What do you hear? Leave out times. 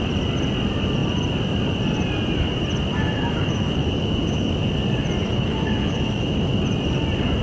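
Night-time cricket chorus: a steady, even high-pitched trilling. Faint short chirps come and go over it.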